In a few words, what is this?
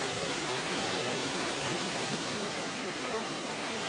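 ocean waves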